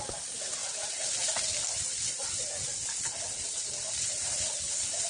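Sliced shallots and garlic sizzling in a granite-coated nonstick frying pan, a steady frying hiss, while a spatula stirs them with a few faint light ticks.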